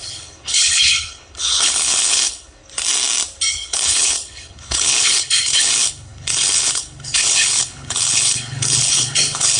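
Protech 250 MIG welder's gas-shielded arc crackling on steel in about a dozen short bursts, roughly one a second, as the weld is laid in stitches.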